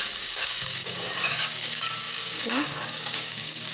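Sliced onion sizzling as it sautés in hot oil in a metal pot, stirred with a metal spoon that scrapes and ticks against the pot now and then.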